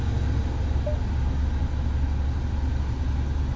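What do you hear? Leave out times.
Newly replaced blower motor of a 2013 Dodge Dart running under test, air rushing steadily out of the dash vents.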